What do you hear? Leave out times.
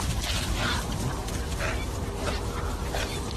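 Flock of sheep running over grass.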